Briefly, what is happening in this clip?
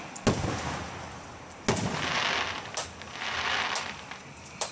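Aerial fireworks shells bursting.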